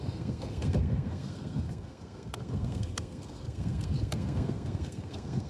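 Strong gusting wind buffeting the microphone: a loud, low rumble that swells and dips in gusts, with a few sharp clicks over it.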